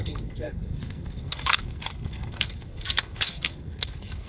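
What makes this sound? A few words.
gunshots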